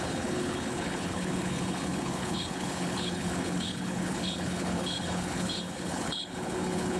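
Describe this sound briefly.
Kubota DC-93 Extra rice combine harvester running steadily under load as it harvests, its diesel engine and threshing works giving a continuous low hum.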